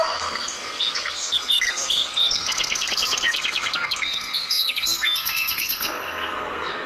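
Budgerigars chattering as a flock, with many quick overlapping chirps and warbles that thin out near the end.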